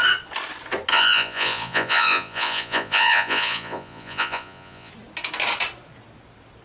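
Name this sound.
ratchet wrench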